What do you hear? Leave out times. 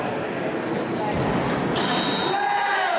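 Fencing bout in an echoing sports hall. Background voices run throughout.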